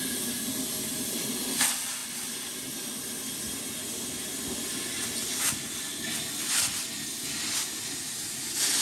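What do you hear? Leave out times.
Pneumatic cut-off tool cutting through the sheet steel of an old air cleaner housing: a steady high air hiss and whine with the wheel grinding the metal, flaring louder now and then as it bites.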